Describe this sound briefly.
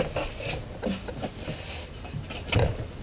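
Wooden teardrop trailer door being set down and shifted on a sheet of aluminum skin.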